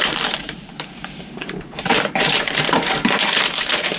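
Rummaging through a box of packaged fishing lures: scattered clicks of plastic packages being moved, turning into denser clattering and rustling about two seconds in.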